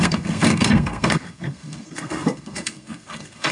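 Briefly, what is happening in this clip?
Wooden tambour door slats knocking and rattling against each other and the cabinet track as they are pulled out by hand, in a run of irregular clacks.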